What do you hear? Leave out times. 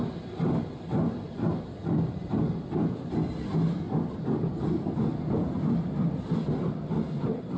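Steam tank locomotive pulling away with its coaches under steam hiss.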